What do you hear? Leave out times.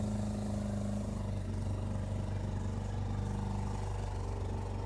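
A small boat's motor running steadily, with a low, even engine note.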